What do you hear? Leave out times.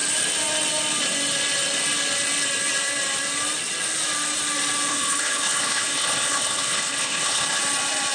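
Handheld electric stone cutter with a diamond blade wet-cutting a granite countertop slab.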